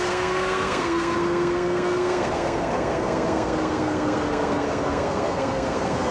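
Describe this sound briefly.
Turbocharged Suzuki Hayabusa inline-four accelerating hard at full throttle through the gears.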